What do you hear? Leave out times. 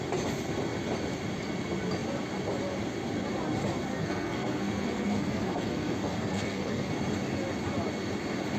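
Trains rolling through station trackwork: a steady rumble of wheels on rails with frequent clicks over joints and points and some wheel squeal.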